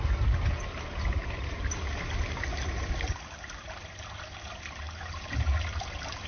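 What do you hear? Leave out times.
Water trickling steadily, as from a garden pond.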